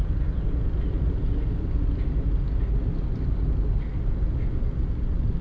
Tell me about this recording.
Binaural recording of a marine / industrial atmosphere. Recorded with Soundman OKM on Sony PCM D100